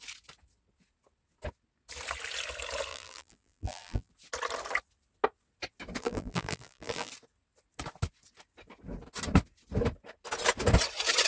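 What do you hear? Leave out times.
A metal spoon stirring and scraping in a metal bowl, mixing yeast into water, with scattered clinks and knocks of kitchen utensils.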